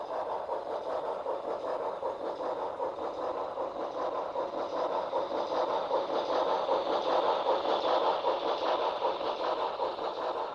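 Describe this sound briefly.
HO scale BLI PRR I1sa 2-10-0 Decapod model steam locomotive running a freight train, its Paragon 2 sound system playing steam sounds over the rattle of the model cars' wheels on the track.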